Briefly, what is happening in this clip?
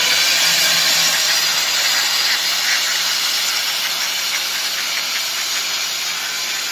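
Kubota M6040SU tractor's diesel engine running steadily under load while its rear rotary tiller churns through wet mud.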